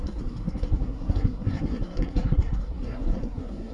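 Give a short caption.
Electric port crane running as it lowers its clamshell grab bucket: a steady machinery hum with a constant whine and low rumble.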